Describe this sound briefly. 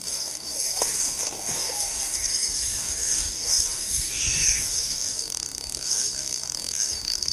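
Spinning reel being cranked in spells, its gears clicking and whirring, while reeling in a hooked bass.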